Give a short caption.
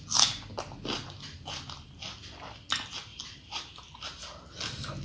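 Close-miked chewing of a mouthful of rice and mustard fish curry.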